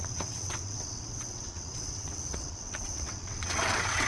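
Steady high-pitched chorus of crickets over a low hum, with a few faint clicks and a burst of rustling noise near the end.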